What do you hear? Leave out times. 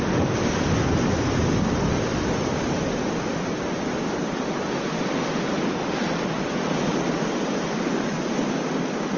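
Whitewater river rapids rushing around an inflatable raft: a steady, even rush of water.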